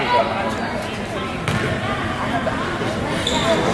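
A basketball bouncing on a hardwood gym floor at the free-throw line, with one sharp bounce a little before halfway, over voices echoing in the gym.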